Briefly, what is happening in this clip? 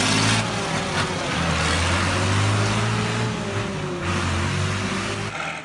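Straight-piped tractor diesel engines. First a red Fiat tractor is revved up and down several times.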